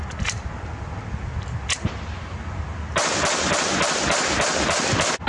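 A Glock 44 .22 LR pistol fired in a quick string of shots, about four a second, starting a little past halfway through; a couple of faint sharp cracks come before the string.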